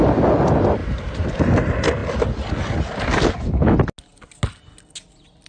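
Skateboard wheels rolling fast over asphalt with wind buffeting the phone's microphone, a loud rough rumble with some sharp scrapes and knocks; it cuts off abruptly about three and a half seconds in, leaving only faint clicks.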